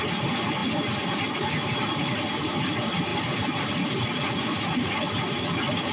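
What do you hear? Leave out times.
Flexwing microlight trike's pusher engine and propeller running steadily in cruise flight, an even drone with a rush of air that holds level throughout.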